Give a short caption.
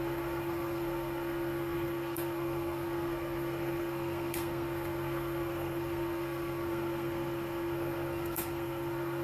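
Hands opening and handling a CD box set, giving scattered small clicks and taps.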